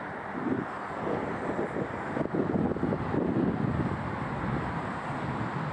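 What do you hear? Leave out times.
Outdoor wind buffeting the phone's microphone in uneven gusts over a steady rumble of city traffic far below.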